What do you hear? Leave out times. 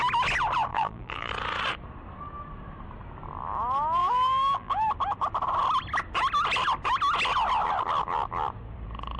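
Recorded punai (green pigeon) call played as a bird lure: two long phrases of rising whistles that run into a fast, warbling chatter.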